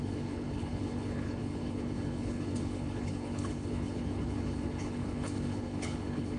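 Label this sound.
glass clinking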